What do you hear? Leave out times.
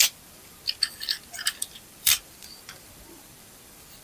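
Hard plastic parts and joints of a Transformers Legacy United Sunstreaker action figure clicking and snapping as they are moved and pegged into place during transformation. Short clicks come in scattered clusters.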